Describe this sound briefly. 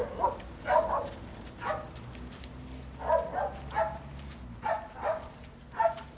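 A dog barking repeatedly, about twenty short barks in runs of two or three.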